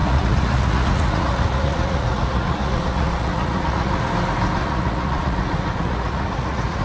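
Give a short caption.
1968 Mack fire engine driving slowly past at low engine speed, its engine running steadily.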